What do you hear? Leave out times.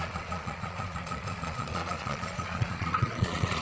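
Excavators' diesel engines running steadily with a fast, even engine beat.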